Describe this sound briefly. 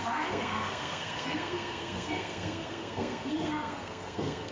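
A two-car JR 313-series electric train pulling away from the platform.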